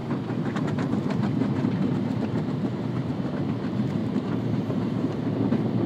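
An automatic car wash's spinning cloth brushes slapping and swishing against the car's side and windows, heard from inside the cabin over a steady rush of water and machinery. The slaps come thickest about half a second in.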